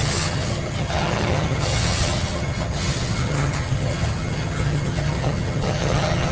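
Freight cars of a manifest train rolling past close by: a steady rumble of steel wheels running on the rails.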